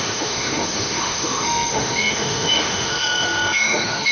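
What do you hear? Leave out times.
Chesapeake & Ohio #1309, a 2-6-6-2 articulated steam locomotive, rolling past at close range with its passenger coaches: wheels clicking over the rail joints under a steady hiss of steam.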